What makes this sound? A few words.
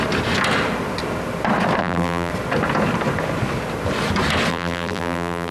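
chalk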